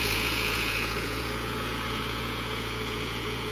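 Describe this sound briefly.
Mahindra tractor's diesel engine running steadily as the tractor drives through a flooded paddy field on steel cage wheels.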